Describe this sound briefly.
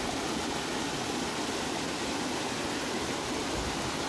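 Mountain creek water running and splashing over rocks in small cascades, a steady even rush.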